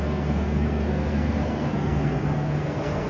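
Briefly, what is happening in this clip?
Steady rumble of road traffic, with a low hum of engines.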